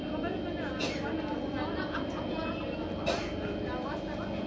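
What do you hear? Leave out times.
Inside an MRT train carriage at a station: a steady hum of the train's running equipment, with passengers talking in the background and a few short clicks.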